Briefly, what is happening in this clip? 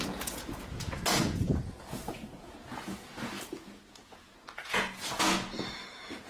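Irregular knocks, clunks and rustling from a handheld camera being carried through a house, mixed with a door being opened and shut.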